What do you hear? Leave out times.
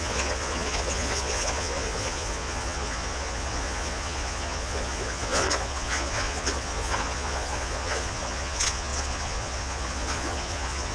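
Shallow rocky creek running steadily, with water swishing in a plastic gold pan as it is worked. A few sharp clicks stand out.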